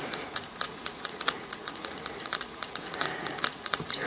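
A homemade putt-putt boat's steam engine running on its own, giving off faint, rapid, uneven clicking.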